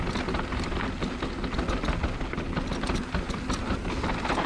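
GT Fury downhill mountain bike rolling fast over a dry, rocky dirt trail, its tyres crunching on the dirt and the bike rattling and clattering continuously over the bumps. A steady low rumble of wind buffets the camera microphone.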